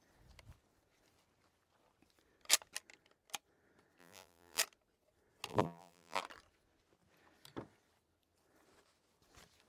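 Handling noise: a scattered series of sharp clicks and clacks, about eight in all, the loudest around two and a half, four and a half and five and a half seconds in.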